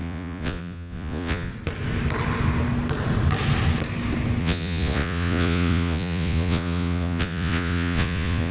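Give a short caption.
A basketball being dribbled hard on a hardwood gym floor through quick stepback and crossover moves, the bounces coming at an uneven rhythm. Short high squeaks of sneakers on the wood come with the footwork.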